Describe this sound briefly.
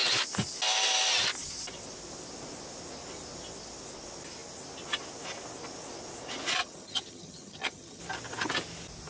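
Two short bursts of a cordless drill boring through an aluminium mast tube, over a steady chirring of crickets. Later comes a string of sharp clicks from a hand rivet gun setting rivets.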